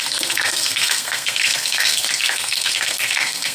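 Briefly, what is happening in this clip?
A nest of spiced gram-flour sev (shev) deep-frying in hot oil.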